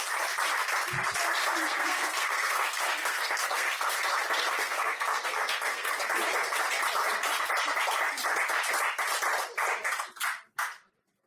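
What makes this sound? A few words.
applause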